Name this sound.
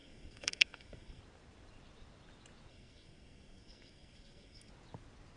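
clicks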